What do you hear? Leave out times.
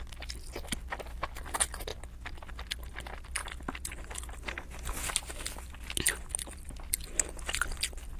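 Close-miked eating sounds: biting into and chewing crisp, broth-soaked tortillas filled with shredded meat and cheese, with wet mouth clicks and crunches in quick irregular succession over a low steady hum.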